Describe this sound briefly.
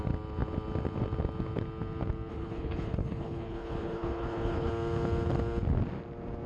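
Small two-stroke moped engine under way, its note climbing as it accelerates.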